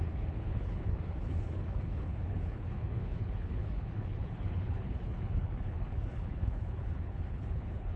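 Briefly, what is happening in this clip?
Steady road noise inside a car cruising at highway speed: a low rumble of tyres and engine that does not change.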